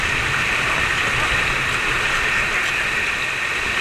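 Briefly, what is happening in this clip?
River rapids rushing steadily around a kayak in the current.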